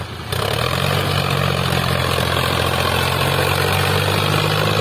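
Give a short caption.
Sonalika DI 745 RX tractor's diesel engine running steadily under load, pulling a fully loaded trolley of sand through loose ground.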